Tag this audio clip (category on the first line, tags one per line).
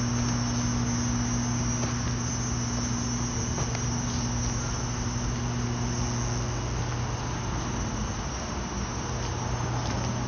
Soundscapes > Other
interlochen
buildings
courtyard
fieldrecording